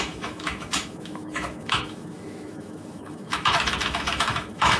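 Computer keyboard keystrokes while text is deleted and corrected: scattered single key clicks, a quicker run of keystrokes about three and a half seconds in, and one sharper click near the end.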